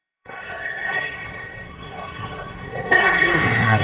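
A voice giving two long, high held calls: the first starts about half a second in and slides slightly, and a second, higher and steadier call comes near the end.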